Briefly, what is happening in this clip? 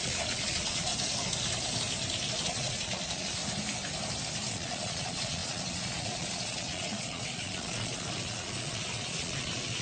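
Bathtub faucet running, a steady stream of water splashing into the tub and onto a cat standing under it.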